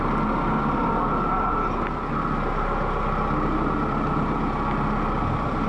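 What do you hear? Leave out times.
Kubota M6060 tractor's four-cylinder diesel engine running steadily while the tractor is driven, heard from the operator's seat. Faint whining tones waver up and down in pitch over the engine.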